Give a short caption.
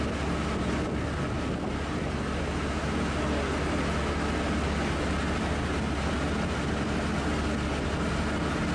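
Small passenger launch's engine running steadily under way, with wind buffeting the microphone and water washing along the hull.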